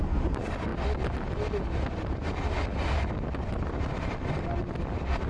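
Pooja Superfast Express train running: a steady low rumble with wind buffeting the microphone, and faint voices underneath.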